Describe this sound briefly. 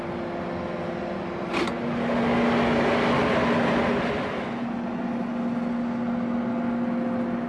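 Electric smokehouse running with a steady motor hum.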